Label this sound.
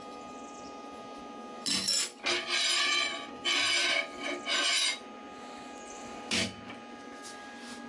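power tool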